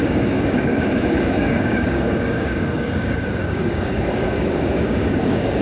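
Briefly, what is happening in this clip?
Freight train passing close by: an ÖBB Taurus electric locomotive hauling a long train of enclosed double-deck car-transport wagons.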